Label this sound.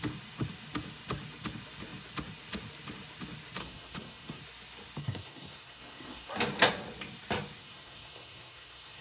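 knife chopping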